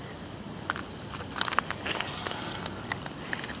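Light, scattered crunches and ticks of gravel shifting underfoot, clustered around the middle, over a faint steady background insect chirr.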